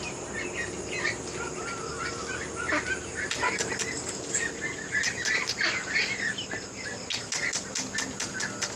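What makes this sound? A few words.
kitten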